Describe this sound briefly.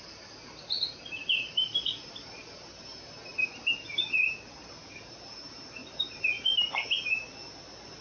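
Flame-throated bulbul calling.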